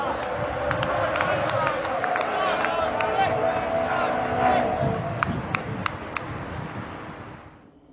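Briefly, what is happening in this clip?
Open-field sound at a cricket match with wind noise on the microphone.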